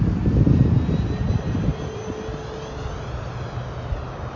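Wind buffets the microphone with a low rumble for the first two seconds. Then comes the faint whine of an E-flite Air Tractor 1.5m RC plane's brushless electric motor and propeller, its pitch shifting as the plane flies past.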